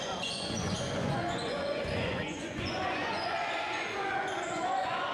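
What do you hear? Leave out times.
A basketball bouncing on a hardwood gym floor during live play, under constant voices of players and spectators, echoing in a large gym.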